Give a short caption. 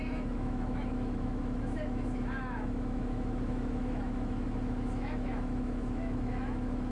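Steady machine hum with a constant low drone, from equipment and power running in a mobile laboratory truck, with faint voices underneath.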